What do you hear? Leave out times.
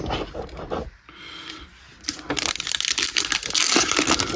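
A foil wrapper of a 2023 Topps Chrome trading-card pack being torn open by hand.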